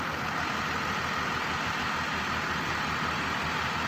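Two tractors' diesel engines, a green John Deere 5510 and a blue Sonalika, running steadily and hard while chained back to back and pulling against each other in a tug-of-war.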